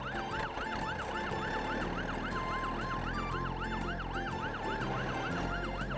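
Fire truck siren, a fast rising-and-falling yelp repeating about four times a second.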